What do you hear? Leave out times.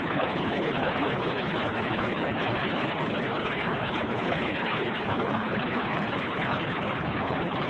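Model aircraft's O.S. .46 glow engine running at steady high power, buried in heavy wind rush on a phone microphone carried aboard. It is a constant loud noise with a faint steady hum under it and no change in pitch.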